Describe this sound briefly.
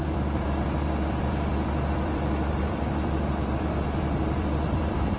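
John Deere 4430 tractor's turbocharged six-cylinder diesel engine running steadily at idle with a deep, even hum.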